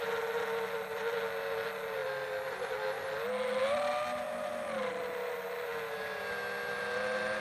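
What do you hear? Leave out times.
FPV racing quadcopter's brushless motors and propellers whining, the pitch rising and falling with the throttle.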